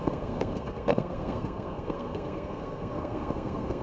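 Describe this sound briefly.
Wind rushing over the microphone and tyre noise from a road bicycle racing on a concrete street, a steady rushing rumble.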